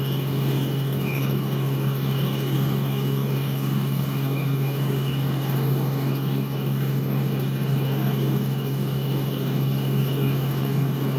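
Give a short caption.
Helicopter in steady flight heard from inside the cabin: a loud, constant low drone of engine and rotors with a thin steady high whine on top.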